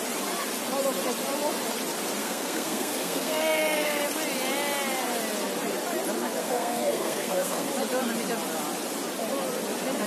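Trevi Fountain's cascading water, a steady rushing hiss, under the chatter of a crowd. One voice rises and falls clearly for about two seconds, around three and a half seconds in.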